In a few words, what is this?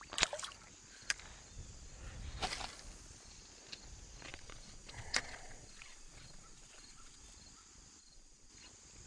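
insects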